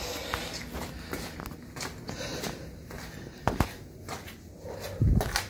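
Footsteps and shuffling on a concrete garage floor, with scattered light knocks and two louder low thumps about three and a half and five seconds in.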